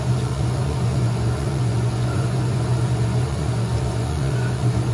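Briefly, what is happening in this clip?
Water running steadily from a bathroom tap into the sink.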